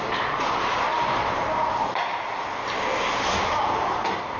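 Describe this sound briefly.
Ice hockey play in a large, echoing indoor rink: a steady wash of skate blades scraping the ice, broken by a few sharp clacks of stick and puck.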